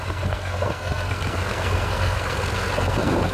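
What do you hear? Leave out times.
Diesel engine of a yellow earthmover running steadily close by: a deep, even hum with no change in speed.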